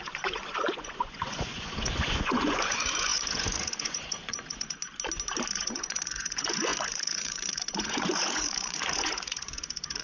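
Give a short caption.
Hooked stocked trout thrashing at the water's surface close to shore, making irregular splashes.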